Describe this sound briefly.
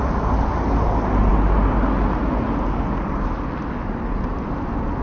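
Road traffic on a multi-lane road, with cars passing alongside, heard from a moving road bike over a steady rush of wind on the microphone.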